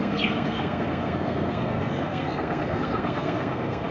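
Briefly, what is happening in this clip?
A WDG 3A ALCo diesel locomotive.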